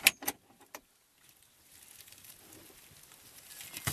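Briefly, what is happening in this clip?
Clatter and knocks of a monofilament fyke net being hauled and handled over the side of a small boat.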